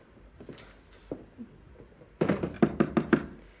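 A quick run of knocks on a door, about half a dozen strikes within a second, coming about two and a half seconds in.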